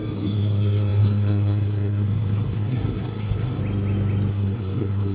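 Insects chirping in an even, steady pulse over a continuous low hum; a short run of quick, higher chirps comes in about three seconds in.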